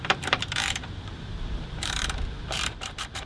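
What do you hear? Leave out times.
Bursts of rapid clicking and rattling from hand tools and the plastic auxiliary electric fan assembly of a BMW E39 as it is unbolted and worked loose from its mounts.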